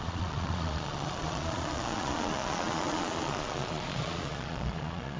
Soundscapes > Urban
Bus driving by recorded on an iPhone in an urban area.Bus driving by recorded on an iPhone in an urban area.
transport, bus